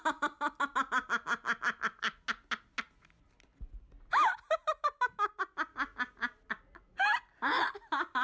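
A person laughing hard in long runs of quick 'ha-ha' bursts, about seven a second. The laughter breaks into a high squeal about four and a half seconds in and again near the end.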